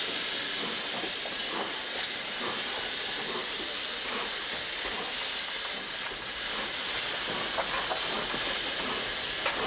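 LNER Peppercorn A1 Pacific steam locomotive 60163 Tornado rolling slowly past, with a steady hiss of escaping steam from low at its front end. There are a few light knocks late on.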